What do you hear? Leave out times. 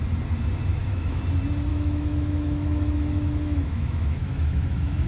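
Steady low rumble of air rushing past a glider's cockpit in flight.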